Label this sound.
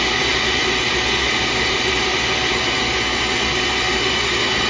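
blender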